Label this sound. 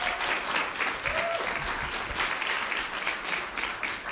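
applause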